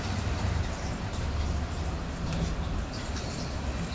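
Torn book-page paper rustling and scratching faintly under fingertips as it is pressed down into wet Mod Podge on particle board, over a steady low hum.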